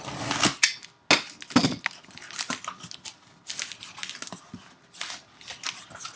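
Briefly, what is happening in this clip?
A cardboard shipping case being opened and unpacked by hand: a string of knocks, taps and scrapes of cardboard and boxes being handled.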